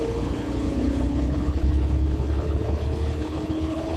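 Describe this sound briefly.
383 stroker small-block Chevy V8 in a Chevy dually pickup at full throttle, heard from inside the cab.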